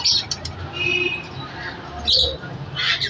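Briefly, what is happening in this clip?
Birds chirping in a pigeon loft: many short, high chirps scattered irregularly.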